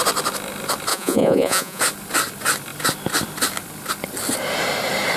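Quick light dabs of a tissue on a small painted canvas, a run of soft taps at about three or four a second, with a short stretch of rubbing near the end.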